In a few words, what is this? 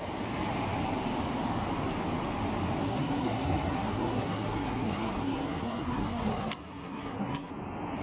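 dog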